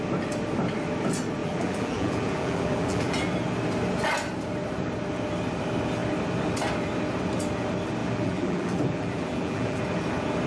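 Steady drone of forge-shop machinery, with a few sharp metal clinks as the red-hot steel forging is handled with tongs.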